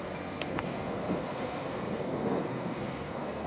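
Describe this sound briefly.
Steady low engine rumble mixed with the wash of harbour water and wind.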